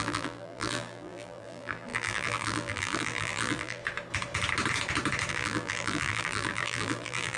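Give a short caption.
Typing on a LoFree Flow gasket-mounted low-profile mechanical keyboard with Kailh Phantom tactile POM switches: crisp key clicks with a little pop on release.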